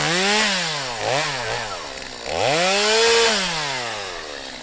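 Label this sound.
chainsaw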